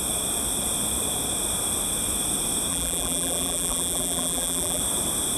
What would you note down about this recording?
Recorded with a Marantz PMD661 and a pair of DPA4060s